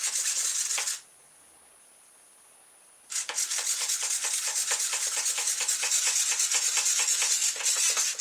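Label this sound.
servo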